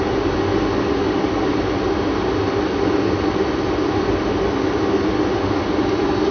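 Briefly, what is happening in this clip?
Steady, unchanging droning hum of a running machine.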